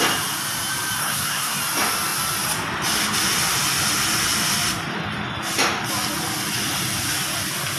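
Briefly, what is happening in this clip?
Gravity-feed paint spray gun spraying a car body panel: a steady hiss of compressed air and atomised paint, cut off briefly several times as the trigger is let go between passes.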